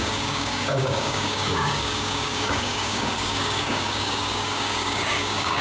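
Robot vacuum cleaner running steadily, a continuous hiss with a low hum, cutting off near the end.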